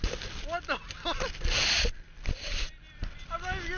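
Knocks and rubbing of a mud-covered action camera being handled, with a short loud hiss about halfway through, and people's voices and laughter around it.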